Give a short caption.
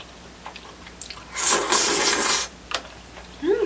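Slurping udon noodles in curry sauce.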